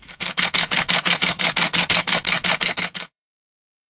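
Rapid burst of camera shutter clicks, about nine a second, as from a camera firing in continuous mode, lasting about three seconds and then cutting off to dead silence.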